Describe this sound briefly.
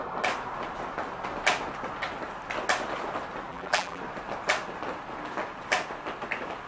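Rain dripping.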